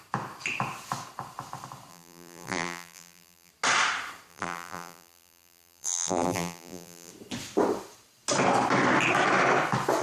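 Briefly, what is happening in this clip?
A golf driver striking balls off a rubber tee with sharp pings, mixed with the clacking and rattling of a pedal-operated plastic ball dispenser as its arm swings down to set a new ball on the tee and lifts back up. The sounds come in separate bursts, with short silences between them.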